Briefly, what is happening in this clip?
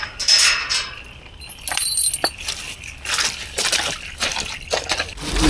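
Steel mesh farm gate being opened and shut: scattered clinks and clanks of its chain latch and frame, some ringing briefly.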